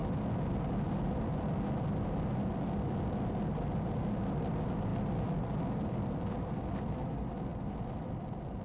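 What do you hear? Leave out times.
Airbus A320 landing rollout heard from inside the cabin over the wing.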